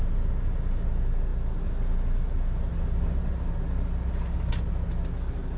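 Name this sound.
truck engine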